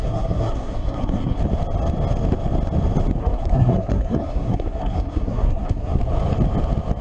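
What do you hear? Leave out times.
Motorcycle engine running at steady cruising speed, with wind and road rumble over the microphone.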